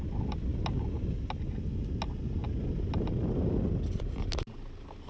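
A small sedan driving by on a concrete strip, engine and tyre noise building to a peak about three and a half seconds in, with wind rumbling on the microphone and scattered sharp ticks. The sound cuts off suddenly near the end and a quieter stretch follows.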